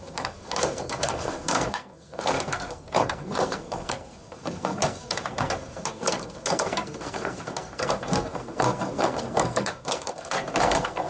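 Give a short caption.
Stiga rod table hockey game in play: a fast, irregular clatter of clicks and knocks as the control rods are pushed, pulled and spun, turning the plastic players against the puck.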